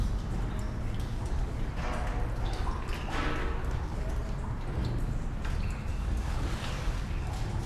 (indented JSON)
{
  "title": "Punto Franco Nord, house, Trieste, Italy - raindrops in the box 54",
  "date": "2013-09-11 15:51:00",
  "description": "raindrops poema with spoken words as first flow ... on one of the floors of abandoned house number 25 in old harbor of Trieste, silent winds",
  "latitude": "45.67",
  "longitude": "13.76",
  "altitude": "3",
  "timezone": "Europe/Rome"
}